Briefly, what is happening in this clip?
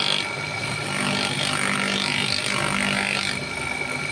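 Electric polishing motor running with a steady whine and hum, its spindle sanding the inside of a monel ring.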